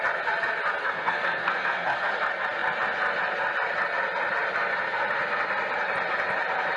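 Sound system of a Broadway Limited Paragon3 HO scale N&W steam locomotive, playing steady steam-engine running sounds through its small onboard speaker: a constant hiss with faint rapid ticking.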